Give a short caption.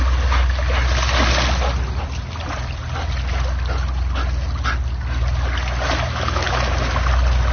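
Water splashing and sloshing in uneven bursts over a steady low rumble.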